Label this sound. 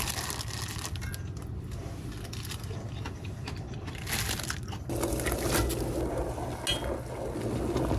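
crinkling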